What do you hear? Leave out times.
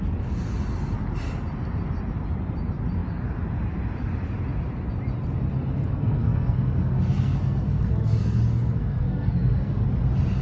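A man breathing in short, forceful breaths through the nose while straining to hold a horse stance.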